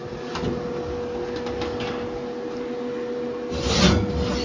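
A kitchen oven door is pulled open about three and a half seconds in, with a short clunk and rush of noise. A steady appliance hum runs underneath throughout.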